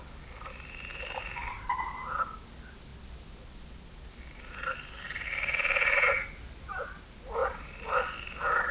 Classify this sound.
Soundscapes > Nature